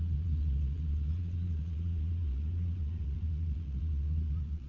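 Low, steady engine rumble that cuts off suddenly near the end.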